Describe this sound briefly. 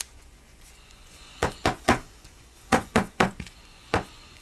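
Foil trading-card pack crinkling and a clear plastic card toploader being handled.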